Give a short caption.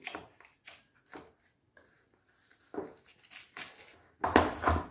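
Silicone spatula scraping and patting thick, grainy mohanthal batter smooth in a paper-lined metal tin, in short irregular strokes.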